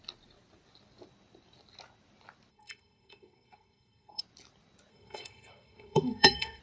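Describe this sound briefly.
A person eating spicy instant noodles, with slurping and chewing and many small wet mouth clicks.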